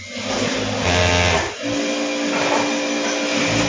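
Industrial lockstitch sewing machine running at speed as fabric is stitched, in two runs with a brief pause a little under two seconds in.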